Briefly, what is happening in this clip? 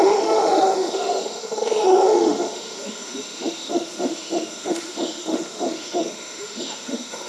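Wild animal calls in a natural soundscape: a few loud calls with a rapid run of pulsed calls between them, over a steady high-pitched hum.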